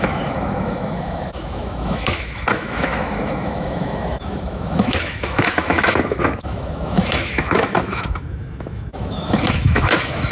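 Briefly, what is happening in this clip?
Skateboard wheels rolling on smooth concrete, broken by sharp tail pops and landing slaps as the board is jumped off a concrete box ledge, repeated over several attempts.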